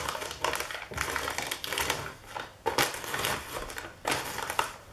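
Wooden rolling pin rolled in repeated strokes over a sealed pouch of freeze-dried strawberries, the dry berries crunching and crackling as they are crushed to a fine powder inside the package.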